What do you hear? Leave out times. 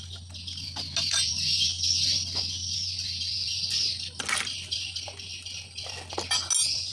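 Metal hand tools clinking against motorcycle clutch parts.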